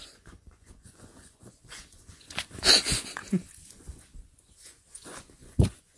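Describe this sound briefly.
Small black-and-tan dog playing on a bed with a hand: huffing, wheezy breaths and short snuffles, with bedsheets rustling. A few sharp bumps as it rolls and paws.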